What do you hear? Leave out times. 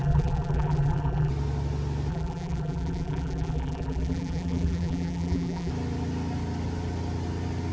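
Semi truck's Detroit Diesel Series 60 12.7-litre engine pulling a loaded dry van trailer up to highway speed, heard from inside the cab.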